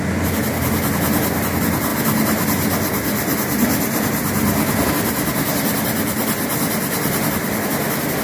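A wooden pencil shading on drawing paper, the graphite rubbing steadily and without a break.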